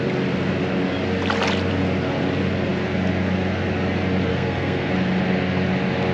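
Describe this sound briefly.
A boat motor hums steadily over wind and water noise, with a couple of faint clicks along the way.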